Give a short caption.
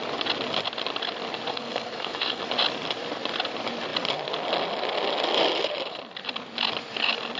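Plarail toy train running along plastic track, heard from a camera riding on it: its small battery motor and gears run with a steady rattle and ticking of wheels on the track.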